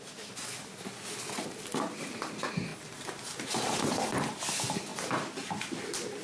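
Bull terrier puppy playing with a red soft toy on a wooden floor: irregular scuffling, patters and light knocks from paws and toy, busiest around the middle.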